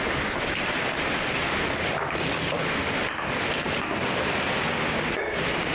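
Steady rush of the cave stream's falling water, with scattered knocks and scrapes of boots on wet rock during a climb down boulders.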